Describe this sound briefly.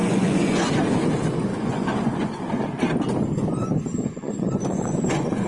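Hyundai crawler excavator's diesel engine running hard as the bucket breaks up and scrapes the old bitumen road surface, with repeated knocks and clatter of broken asphalt chunks.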